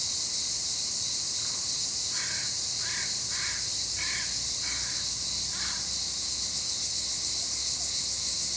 Cicadas, crow, other bird and rare traffic.
Recorded in Mirada Del Mar Hotel with Zoom H2n 2ch surround mode